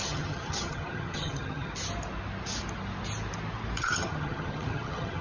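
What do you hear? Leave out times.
Pump-action makeup setting spray misting onto a face.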